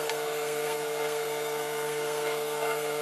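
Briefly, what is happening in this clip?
Industrial sewing machine's motor humming steadily as it runs, with a few faint clicks.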